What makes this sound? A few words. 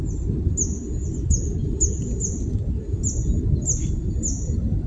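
bird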